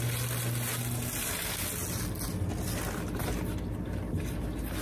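Plastic wrapping crinkling and rustling as a wrapped bag in its fabric dust cover is handled and unwrapped, with a couple of faint knocks later on. A low steady hum runs through the first second.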